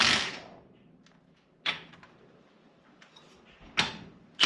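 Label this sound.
impact driver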